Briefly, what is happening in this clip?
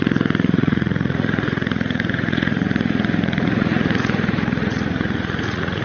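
A vehicle engine running, its pitch drifting slowly up and down.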